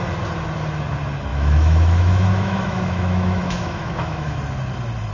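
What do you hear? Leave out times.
CAT D6R XL bulldozer's diesel engine running hard as it pushes dirt.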